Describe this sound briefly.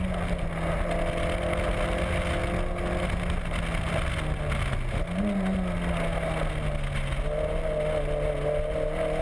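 Toyota MR2's four-cylinder engine driven hard through an autocross course, its note climbing and dropping in pitch again and again as the throttle is worked around the cones.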